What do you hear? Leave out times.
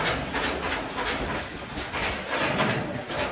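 Resistance spot welder joining the steel wires of a cage panel: a steady low hum with repeated sharp cracks as the electrode presses and welds each crossing.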